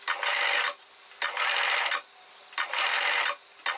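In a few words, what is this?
sewing machine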